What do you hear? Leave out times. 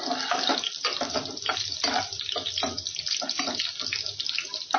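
Sliced onions sizzling as they fry in hot oil in a nonstick kadhai, turning golden.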